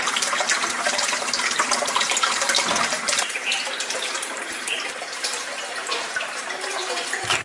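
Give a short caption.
Aquarium water bubbling steadily from an air stone. After a short gap, hands unwrap a paper-wrapped package, with paper rustling and crinkling and a plastic sleeve of pens crackling.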